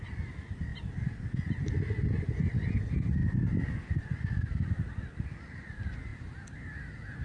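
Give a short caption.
A colony of black-headed gulls calling, many harsh overlapping calls with no break.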